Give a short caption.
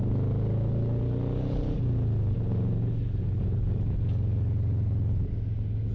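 Subaru Legacy's 2.2-litre flat-four exhaust note through unequal-length headers and a near-straight-pipe exhaust, heard in the cabin with the window open.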